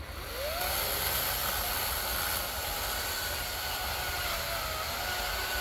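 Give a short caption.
Battery-powered chainsaw cutting into a thick log: a steady electric motor whine that sags in pitch as the chain bites into the wood.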